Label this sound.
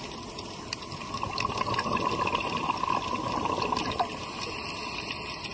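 diver bubbles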